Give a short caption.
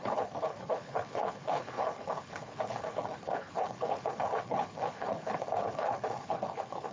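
A rabbit digging in sand with its front paws: quick, uneven runs of scratching strokes.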